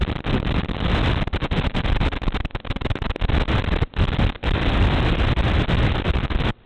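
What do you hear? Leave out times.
Loud static hiss from an analog FPV video receiver's audio channel, the sign of a weak, breaking-up video link.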